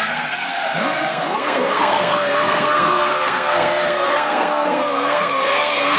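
Toyota GT86 drift car sliding sideways: the engine revs high with its pitch wavering up and down, over the hiss and squeal of the spinning rear tyres.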